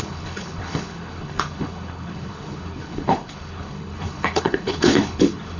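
Sharp plastic clicks and knocks as a mains plug is pushed into a power strip socket and the strip's rocker switch is clicked on. There is a single click, then a quick cluster of clicks a couple of seconds later, which is the loudest part, then one more click.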